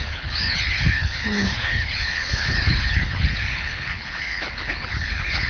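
Gulls calling overhead: a run of short, arched, high calls repeating several times a second, over a low rumble of wind on the microphone.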